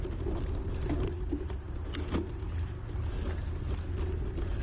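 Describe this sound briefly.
Wind buffeting the microphone while a cyclocross bike is raced over rough ground: a steady low rumble with frequent knocks and rattles from the bike.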